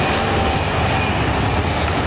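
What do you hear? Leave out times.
Bobcat S330 skid-steer loader's diesel engine running steadily under load while the machine lifts and drives with a grapple full of cut brush.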